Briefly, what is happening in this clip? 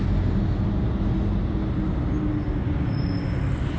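Articulated diesel city buses passing close by with steady road traffic, engines running and tyres on the road.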